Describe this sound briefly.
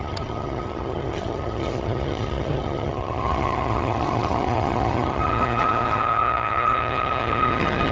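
Jet airliner's engines growing louder as it passes close by.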